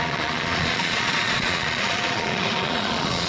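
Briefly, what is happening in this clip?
An engine running steadily, a droning hum with an even rushing noise over it.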